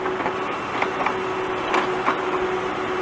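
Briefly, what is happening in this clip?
Tractor digging.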